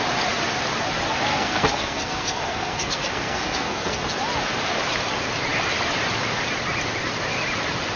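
Waterbirds calling: short, repeated calls that rise and fall in pitch, over a steady rushing background noise, with one sharp click about one and a half seconds in.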